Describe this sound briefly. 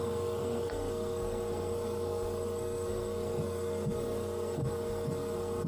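Steady electrical mains hum made of several fixed tones, constant in level.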